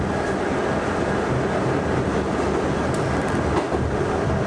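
R68 subway car running at speed, heard from inside the car: a steady rumble of wheels on the track with a few faint clicks.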